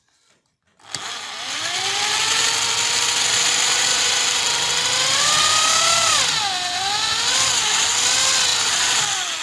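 Electric drill boring a dowel hole into a wooden board. The motor spins up about half a second in and runs steadily. A little past halfway its pitch dips as the bit bites into the wood, then it winds down near the end.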